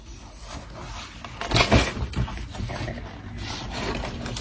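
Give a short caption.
Printed cross-stitch pattern sheets being handled and shuffled, rustling faintly.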